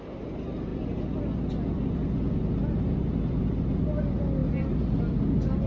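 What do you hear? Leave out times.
Steady low rumble inside an airliner cabin during descent: engine and airflow noise heard from a window seat.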